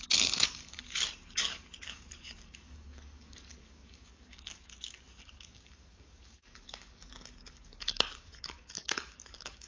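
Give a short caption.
A Cavalier King Charles Spaniel crunching and gnawing a microwaved K9 Highland cheese dog chew: bouts of sharp, crackling crunches with quieter pauses between.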